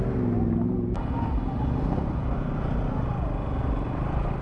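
Bajaj Pulsar motorcycle engine running at low speed, heard close from the bike itself as it rolls slowly along.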